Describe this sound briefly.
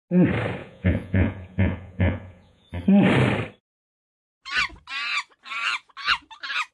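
Animal calls: after a short silence, a quick series of short low-pitched calls and one louder call.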